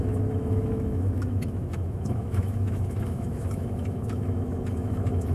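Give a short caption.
Car engine and road noise heard inside the cabin while driving up a narrow uphill road: a steady low rumble, with the engine note slowly rising and falling.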